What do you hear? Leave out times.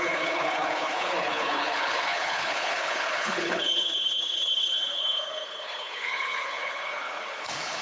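Shouting and chanting voices of players and supporters in an echoing indoor gym during a volleyball rally.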